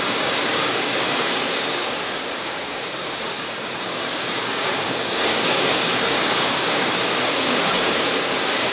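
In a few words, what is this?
sea water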